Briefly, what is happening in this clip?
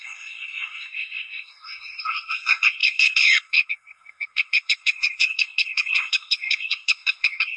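Red-wattled lapwing calling: sharp, repeated notes.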